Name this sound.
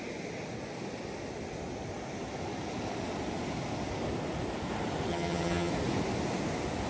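ocean waves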